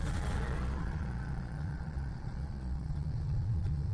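Ram TRX's supercharged 6.2-litre V8, heard from inside the cab, running at low revs in slow traffic; its note steadies about three seconds in and grows louder just before the end.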